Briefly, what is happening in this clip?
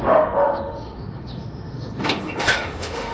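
A dog barking a few times, with small birds chirping throughout.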